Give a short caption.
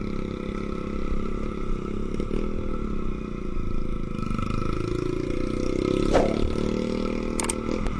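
Motorcycle engine running while riding.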